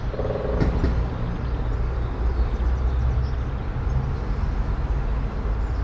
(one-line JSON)
{"title": "all the mornings of the ... - mar 7 2013 thu", "date": "2013-03-07 08:08:00", "latitude": "46.56", "longitude": "15.65", "altitude": "285", "timezone": "Europe/Ljubljana"}